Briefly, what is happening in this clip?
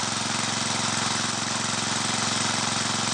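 A small engine running steadily.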